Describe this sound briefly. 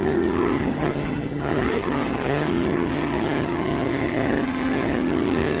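Yamaha YZ250F's 250 cc four-stroke single-cylinder engine heard from the bike, revving up and down under hard riding.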